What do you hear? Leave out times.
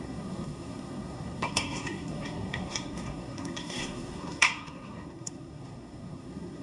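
Irregular light metallic clicks and scrapes of a hand tool tightening the set screws that lock the feed of an ePMP Force 100 dish antenna.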